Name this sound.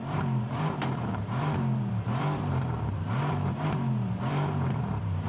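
car engine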